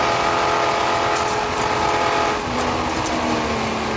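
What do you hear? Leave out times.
Chevrolet C5 Corvette Z06's LS6 V8 racing at full throttle, heard from inside the cockpit, with several upshifts as speed climbs.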